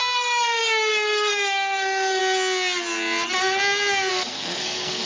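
Hand-held rotary tool cutting into a microwave oven's plastic front bezel: a high motor whine that sags slowly in pitch as the tool bites in, wavers, and stops about four seconds in, leaving a fainter steady whine.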